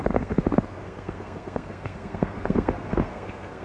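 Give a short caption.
Gunshots on an old film soundtrack.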